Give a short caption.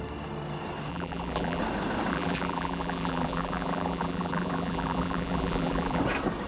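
Night ambience of crickets: a steady high trill that runs on with small breaks, with scattered sharp knocks and clicks.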